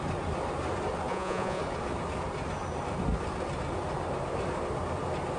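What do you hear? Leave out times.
Merseyrail electric train standing at an underground platform with its doors open, a steady hum with a few held tones.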